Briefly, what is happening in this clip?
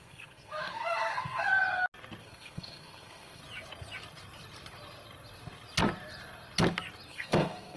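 Water splashing as a whole raw chicken is rubbed and rinsed by hand in a steel bowl.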